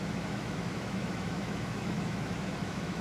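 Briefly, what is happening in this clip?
Steady low hum with an even hiss from a gas stovetop where a pot of lentils and vegetables is boiling.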